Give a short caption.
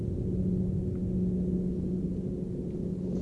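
Bass boat's electric trolling motor humming steadily while the boat is worked along the bank.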